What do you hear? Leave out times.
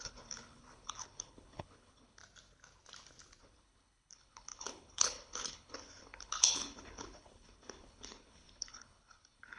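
A person biting into and chewing crunchy slices of food.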